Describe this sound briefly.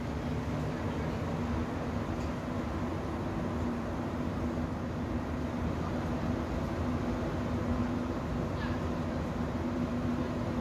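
Montreal Metro rubber-tyred train running at speed through a tunnel, heard from inside the car: a steady rumble with a constant low hum.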